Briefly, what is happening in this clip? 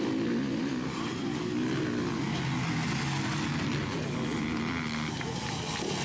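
Several motocross bike engines running at once, their pitch wavering up and down as the throttles are blipped.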